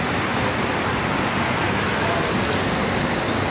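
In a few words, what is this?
ambient noise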